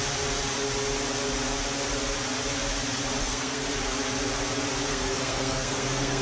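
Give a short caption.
Multicopter's electric motors and propellers buzzing steadily in flight.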